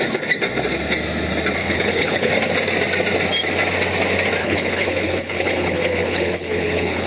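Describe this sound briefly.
Crawler bulldozer's diesel engine running steadily under load, with steel tracks and metal parts clanking and rattling throughout.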